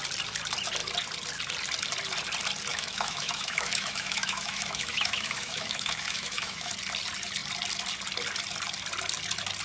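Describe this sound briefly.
Water pouring steadily from a pipe into a metal basin of water, splashing without a break.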